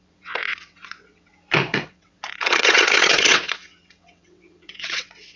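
A deck of tarot cards being shuffled by hand: a few short flutters of cards and a sharp clack near one and a half seconds in, with the loudest, second-long rattle of cards about two and a half seconds in.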